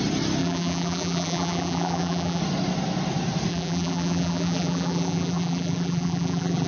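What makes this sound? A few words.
vehicle engine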